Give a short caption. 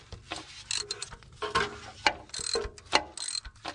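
Ratchet wrench clicking in quick, irregular runs while loosening the oil filter, over a steady low hum.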